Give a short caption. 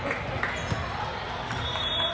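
Basketball game sounds in a large gym: the ball bouncing on the hardwood court, brief high squeaks now and then, and the unintelligible voices of players and spectators throughout.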